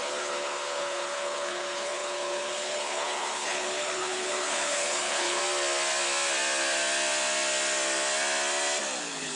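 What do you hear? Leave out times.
Gasoline engines of altered-stock 4x4 pulling pickups at full throttle under load. The first truck's engine holds high revs, climbing slowly.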